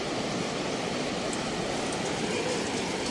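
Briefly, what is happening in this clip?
Steady, even rush of sea surf washing onto a flat sandy beach.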